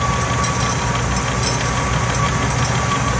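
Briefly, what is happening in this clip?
Atlas metal lathe running under power while a boring bar cuts inside a spinning metal workpiece: a steady motor-and-drive hum with a thin, steady high tone over it.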